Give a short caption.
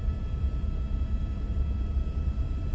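Helicopter in steady forward flight: a loud, unchanging low rumble of rotor and engine, with a few constant high whining tones above it.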